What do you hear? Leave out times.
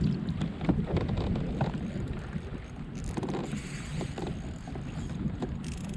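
Wind rumbling on the microphone aboard a kayak, with small waves lapping at the hull and a few faint ticks.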